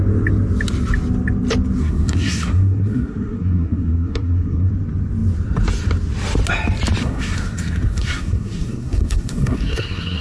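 A low steady hum, with scattered clicks and knocks from handling the equipment, the sharpest about six and a half and nine seconds in.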